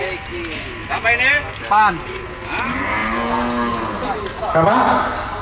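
Cattle mooing: several calls that rise and fall in pitch, the longest drawn out for over a second about halfway through.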